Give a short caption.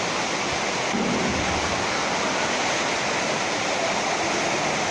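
Waterfall: a steady rush of falling water that does not change.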